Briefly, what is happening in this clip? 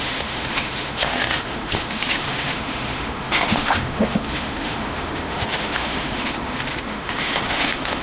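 Small printed paper cards handled close to the microphone: rustling, flicking and shuffling, with irregular light clicks and taps.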